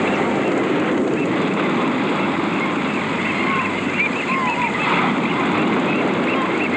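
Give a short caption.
A flock of small birds chirping and twittering over a steady, loud background rumble.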